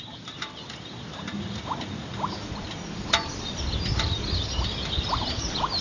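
Open-steppe ambience fading in: a low wind rumble under a dense, high twittering of small chirps, with a few short lower chirps and several sharp clicks.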